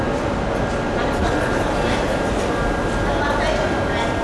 Vienna airport - terminal A
ideling at vienna airport, terminal A, waiting for departure, check-in hall ambience.